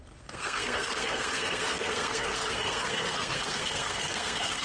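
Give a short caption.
Hand-cranked ice auger drilling through ice.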